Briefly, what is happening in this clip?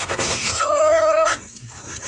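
Newborn kitten mewing: two short thin rising cries.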